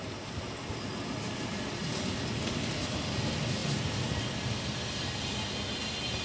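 Double-deck commuter train passing on the tracks: the steady rumble and rail noise of its coaches rolling by, growing louder about one and a half seconds in as the train draws level.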